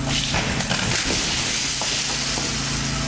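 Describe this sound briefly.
Demolition work with a machine running steadily.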